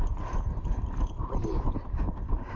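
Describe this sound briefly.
Running footsteps thudding on a dirt trail in a steady, even rhythm, with the runner's heavy breathing over them.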